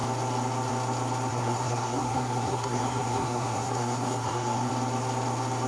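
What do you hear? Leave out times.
Manrod MR 334 metal lathe running steadily: an even motor hum with a set of steady whining tones above it and no knocking or grinding. A new machine with sound spindle bearings, running smoothly.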